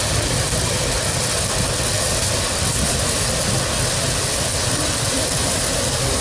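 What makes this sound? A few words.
boiling water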